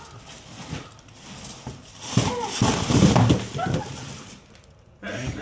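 A costume built from foil-wrapped cardboard boxes topples onto a tile floor with a crash and crinkle, about two seconds in. Short voice-like cries come before and after the fall.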